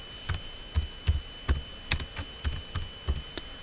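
Computer keyboard being typed on: an irregular run of key presses, about three or four a second, as a short word is entered.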